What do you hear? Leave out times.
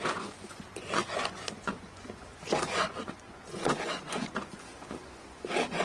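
Kitchen knife slicing raw lamb fat on a wooden cutting board. Several sharp knocks at irregular intervals as the blade meets the board, with soft scraping and rubbing between the cuts.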